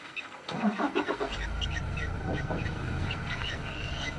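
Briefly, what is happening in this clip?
Blacksmith lapwings giving rapid, repeated sharp metallic 'tink' calls, their alarm call in defence of the nest against the buffalo standing over it.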